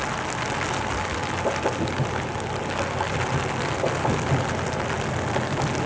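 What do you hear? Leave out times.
Steady rain falling on a wet station platform and track.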